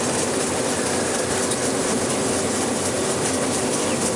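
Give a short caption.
Cinema film projector running in a projection booth: a steady mechanical clatter and whir at an even level, with a steady hum under it.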